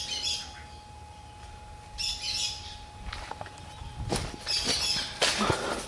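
A bird giving short, high calls about every two and a half seconds. In the second half come crackling steps on dry leaves and rubble.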